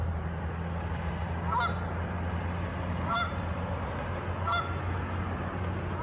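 Canada geese honking: five short honks about every second and a half, over a steady low rumble.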